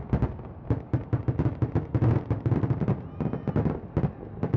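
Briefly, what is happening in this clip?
Fireworks display.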